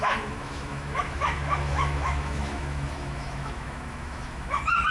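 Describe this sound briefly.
Short, high yelping calls from an animal, in two quick runs.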